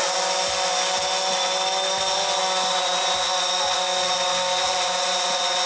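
DJI Phantom 4 Pro quadcopter hovering and rotating in place, its propellers giving a steady, loud multi-tone whine.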